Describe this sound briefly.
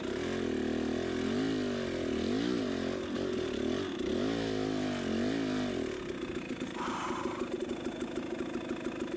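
KTM 300 two-stroke dirt bike engine idling, with repeated short throttle blips that rev it up and down in two stretches during the first two-thirds.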